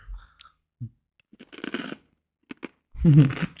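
A wasabi-coated peanut being bitten and crunched, one short crunchy burst about two seconds in, with a few small clicks around it.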